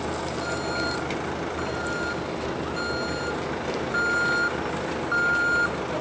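Vehicle reversing alarm beeping at a steady pace, about one short high beep every second and a bit, six beeps in all, getting louder from about the middle on.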